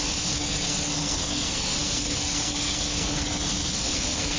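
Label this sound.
spray gun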